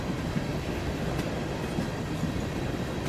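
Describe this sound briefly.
Norfolk Southern freight train of covered hopper cars rolling past at steady speed: the continuous rumble and clatter of steel wheels on the rails.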